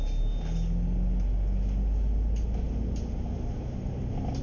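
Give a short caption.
Inside a KMB bus cabin while the bus is under way. The engine gives a deep, steady rumble, and a drivetrain whine rises in pitch in steps as the bus accelerates. Panels and fittings rattle and knock throughout.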